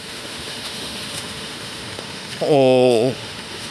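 Steady heavy rain falling. A man's drawn-out "oh" comes about two and a half seconds in.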